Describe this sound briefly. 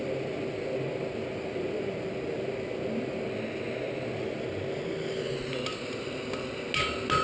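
Steady hum of a coal forge's air blower while the rivet heats, with an odd clink of tongs on metal.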